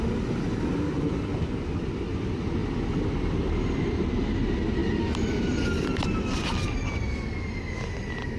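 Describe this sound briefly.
SNCF Alstom Régiolis regional multiple unit arriving at a station platform.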